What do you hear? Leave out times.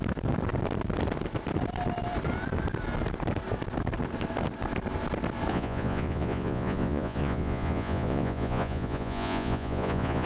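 A small open boat's motor running steadily under way, mixed with wind buffeting the microphone.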